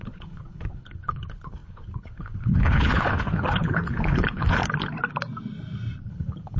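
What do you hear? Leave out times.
Scuba diver breathing through a regulator underwater.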